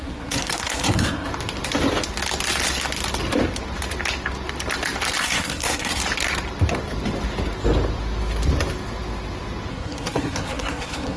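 Plastic packaging crinkling and rustling, with irregular clicks and knocks of bottles and clear plastic fridge bins being handled in an open refrigerator; a low rumble about seven seconds in, then quieter handling.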